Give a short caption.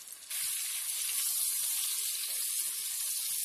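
Chopped garlic sizzling in hot melted butter and oil in a frying pan as it is stirred with a silicone spatula.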